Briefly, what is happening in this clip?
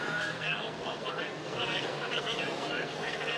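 Engines of 358 Modified dirt-track race cars running loud and steady, with voices talking close by over the engine noise.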